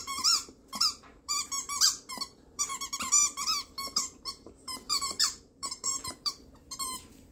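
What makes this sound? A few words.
squeaky toy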